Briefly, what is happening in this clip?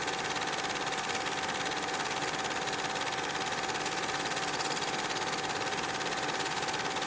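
Steady mechanical whirr with a constant high-pitched whine over an even hiss, never changing in level.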